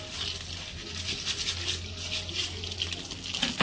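Live crabs being scrubbed clean by hand one at a time, with scraping and splashing of water, and a sharp knock near the end.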